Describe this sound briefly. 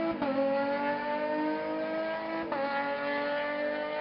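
Rally car's engine accelerating hard away from a corner.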